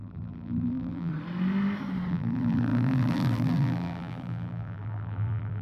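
Turbocharged Mitsubishi Eclipse accelerating hard along the street. The engine pitch climbs, steps down about two seconds in, and the car is loudest as it goes past about three seconds in, then fades away.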